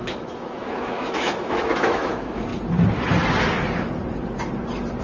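A large plastic popcorn bag rustling as a hand reaches in for popcorn, in two swells, with a single knock about three seconds in.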